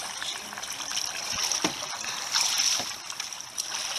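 Sea kayak paddling: water trickling and splashing off the paddle blades, with a few light paddle strokes over a steady hiss.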